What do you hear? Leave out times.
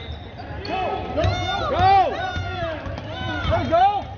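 Basketball dribbling on a hardwood gym floor during a game, with voices of players and spectators echoing in the gym.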